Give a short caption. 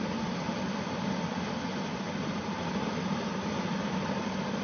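Airbus AS350B3 (H125) helicopter's Turbomeca Arriel turboshaft and main rotor running steadily with the aircraft sitting on the ground. A high turbine whine rides over the engine and rotor noise and does not change.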